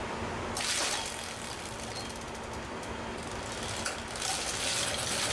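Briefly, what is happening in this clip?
Motobecane moped pedalled on its stand in a start attempt: the pedals, chain and rear wheel whir and rush, and the two-stroke engine does not fire, held back by too much compression.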